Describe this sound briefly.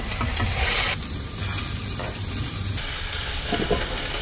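Food sizzling as it fries in a hot pan and is stirred, the sizzle changing abruptly several times.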